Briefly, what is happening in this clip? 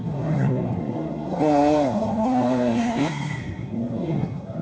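Motocross bike engines revving up and down as the bikes ride the track, the pitch rising and falling constantly.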